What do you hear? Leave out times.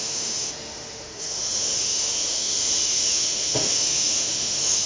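Gravity-feed airbrush spraying paint in long, steady hissing bursts.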